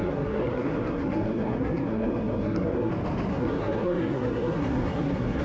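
Steam whistle of CP 2816, a 1930 H1b Hudson steam locomotive, blowing several notes at once in two long blasts, over the low rumble of the moving train. The whistle cuts off suddenly near the end.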